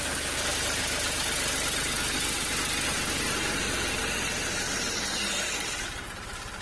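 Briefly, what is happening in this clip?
A motor running steadily, engine-like.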